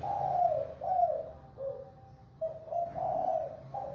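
Spotted dove cooing: a phrase of falling coos, a short break about two seconds in, then the next phrase starting.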